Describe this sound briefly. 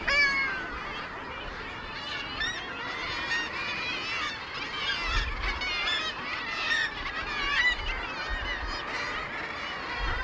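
Seabird colony on a bird cliff: many birds calling over one another in a dense, unbroken chorus of short rising-and-falling calls.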